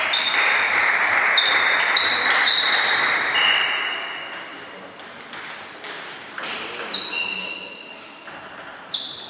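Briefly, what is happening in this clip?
Table tennis rallies in a sports hall: a stream of sharp clicks of celluloid balls striking paddles and tables, with short high squeaks of shoes on the court floor, over a hiss that swells and fades in long stretches.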